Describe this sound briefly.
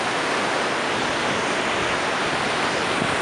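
Fast mountain river rushing over rocks in white-water rapids: a loud, steady rush of water.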